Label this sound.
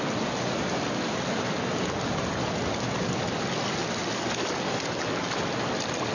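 ocean surf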